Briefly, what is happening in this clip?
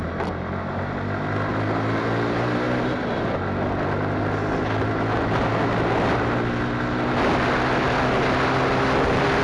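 Suzuki motorcycle's engine running on the road.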